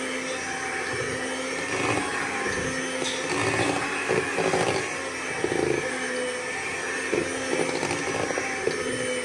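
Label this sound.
hand mixer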